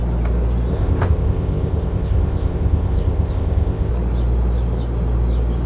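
A loud, steady, low mechanical hum with an even droning tone that does not change.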